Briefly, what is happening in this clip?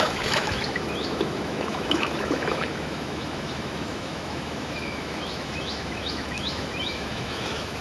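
Wooden kayak being paddled on a river.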